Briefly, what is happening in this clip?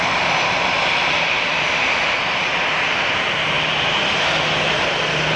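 Airbus A321-211's CFM56 jet engines running at low taxi power: a steady, loud jet noise.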